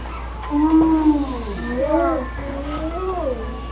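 A young child's voice making long, wavering vocal sounds without clear words, sliding up and down in pitch, from about a second in until shortly before the end.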